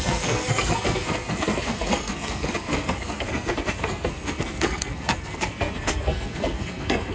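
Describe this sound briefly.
Railway passenger coaches rolling past close by behind a steam locomotive: a steady rumble with wheels clicking and clattering over the rail joints.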